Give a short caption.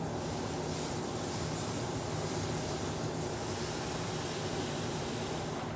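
Coolant spraying hard over a crankshaft in a machining centre: a loud steady hiss over the machine's steady hum.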